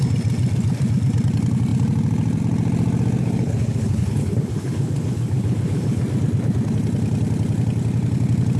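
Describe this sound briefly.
Motorcycle engine running at low speed, heard from the rider's seat.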